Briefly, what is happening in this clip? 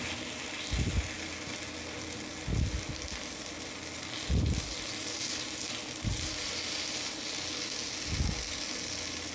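Kuzhi paniyaram batter sizzling quietly in oil in the cavities of a paniyaram pan.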